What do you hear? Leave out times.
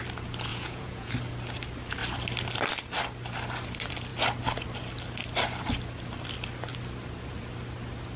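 Green slime full of finely ground crunchy beads being poked, squeezed and stretched by hand, giving irregular crackles, pops and clicks in scattered clusters.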